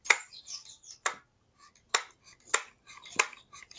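A HART 20V cordless hot glue gun dabbing dots of glue onto a polystyrene foam strip, with about five short, sharp clicks spaced roughly a second apart.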